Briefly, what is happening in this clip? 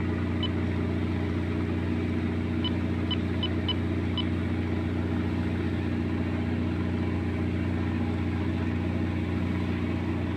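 A boat's engine running with a steady low drone.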